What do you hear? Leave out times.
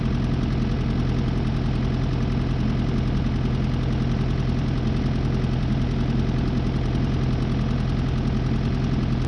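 Loader tractor's engine idling steadily with an even, unchanging hum.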